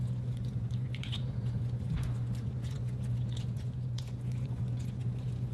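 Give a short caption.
Clear slime being kneaded, stretched and folded by hand: soft sticky squishing with scattered sharp wet clicks and pops, over a steady low hum.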